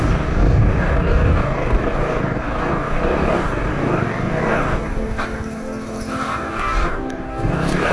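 A TVS Apache RTR motorcycle's single-cylinder engine pulling at low speed up a loose, stony dirt track. About four and a half seconds in it drops to a low, even beat as the bike slows to a stop.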